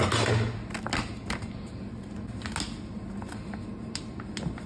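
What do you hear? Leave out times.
Metal cookware and utensils being handled: scattered light clicks and clinks.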